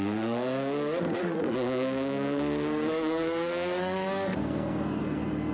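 Motorcycle engine breathing through a newly fitted aftermarket exhaust pipe, accelerating with its pitch climbing, dropping briefly about one and a half seconds in and climbing again. About four and a half seconds in it changes abruptly to a steady, lower engine note.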